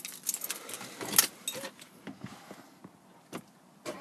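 Car keys jangling and clicking as the key is handled in the driver's seat to start the car, with a sharp click about one and a half seconds in and a last click shortly before the end.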